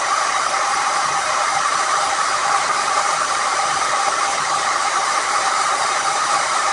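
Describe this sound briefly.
Handheld electric heat gun blowing hot air steadily: an even fan-and-air rush with a steady hum in it.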